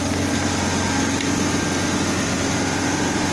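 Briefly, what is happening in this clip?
High-frequency PVC welding machine running with a steady hum and hiss.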